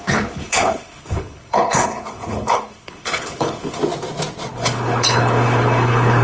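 Metal reflector and grille of a ceiling fan-light fixture clinking and knocking as it is fitted into place. About four seconds in, a steady low hum with an airy rush starts: the NuTone bathroom exhaust fan running on its new motor.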